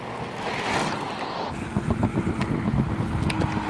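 Wind noise on the microphone, then about two seconds in a cyclocross bike rattling and knocking as it comes down a bumpy grass slope close by. Near the end a faint steady hum joins in.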